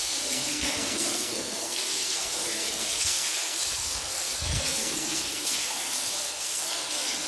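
Steady hiss of room ambience in a stone hall with faint, distant voices, and a single low bump a little before four and a half seconds in.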